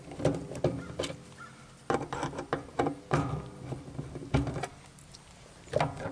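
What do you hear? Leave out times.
Hand tools on electrical fittings: pliers and a screwdriver working a locknut and the screws of a PVC conduit body under a sheet-metal sub panel box.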